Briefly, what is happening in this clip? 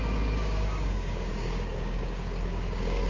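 Cat 160M motor grader's diesel engine running under load as its steel blade pushes and scrapes packed snow along the road.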